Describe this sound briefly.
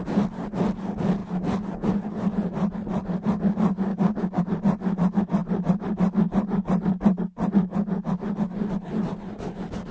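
Fingernails scratching fast and roughly over a foam microphone windscreen: a dense, continuous scratching close on the mic.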